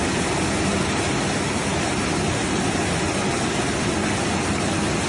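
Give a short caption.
ZJ-2500 can sterilizing machine running: a steady, even rushing noise, with a few faint clicks as tin cans move along its conveyor.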